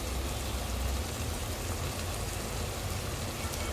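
Chicken curry pieces sizzling in hot spiced oil in a metal pan, dry-frying as a bhuna with the oil risen to the top: a steady hiss with a low rumble underneath.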